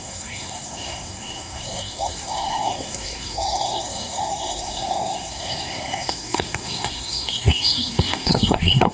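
Birds calling: a mid-pitched arching call repeated over and over, with higher chirps above it. From about six and a half seconds in comes a run of sharp knocks and thumps, loudest near the end.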